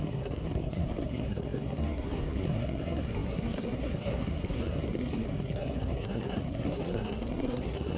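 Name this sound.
rally car engine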